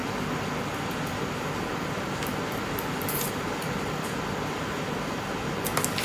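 Scissors cutting a printed floral sheet: a few faint, soft snips over steady room hiss.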